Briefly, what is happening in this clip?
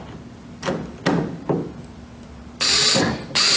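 Cordless drill-driver driving the screws of a VW Mk1 Caddy taillight lens. There are a few clicks.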